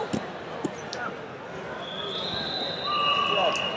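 Heavyweight wrestlers' bodies and feet thudding on the wrestling mat during hand-fighting, a few dull thumps in the first second, the loudest just after the start. Faint distant voices echo in the large hall behind them.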